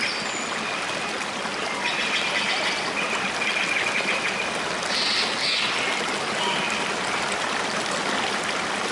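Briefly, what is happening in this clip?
Night-time outdoor ambience: repeated runs of fast, high-pitched trilling animal calls over a steady hiss.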